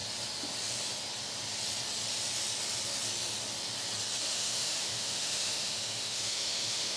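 Steady hiss of a pressure washer lance spraying onto the car. It falls away sharply near the end.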